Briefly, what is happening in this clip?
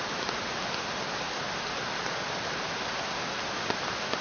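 Heavy rain falling: a steady hiss with scattered sharp ticks.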